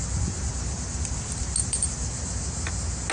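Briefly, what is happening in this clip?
Light metallic clicks and taps of a wrench against a Honda Spree scooter's carburetor.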